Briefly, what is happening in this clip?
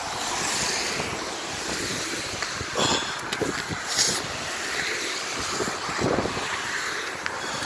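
Wind buffeting a phone microphone, a steady rushing noise with a few louder gusts, while a car drives by on the slushy, snow-dusted road.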